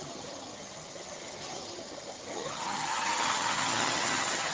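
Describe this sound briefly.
Miele canister vacuum cleaner running: a steady rush of air with a high whine.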